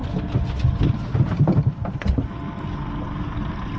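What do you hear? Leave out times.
Twin outboard motors running at low speed on a boat, a steady hum under water and wind noise.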